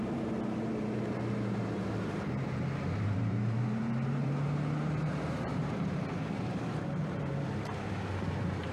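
Engine of a Mitsubishi Pajero SUV driving slowly up a driveway and pulling in. Its note rises about two and a half to three and a half seconds in, then runs steadily.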